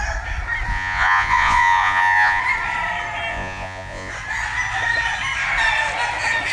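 Many gamecocks crowing at once, their calls overlapping, with a cluster of loud crows about one to two seconds in.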